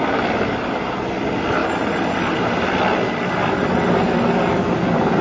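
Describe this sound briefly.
Mil Mi-17-type military transport helicopter flying past.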